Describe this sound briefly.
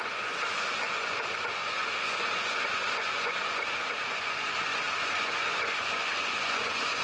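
Steady riding noise from a moving two-wheeler on a road: wind, tyres and running machinery mixed with passing traffic, with a constant whine throughout.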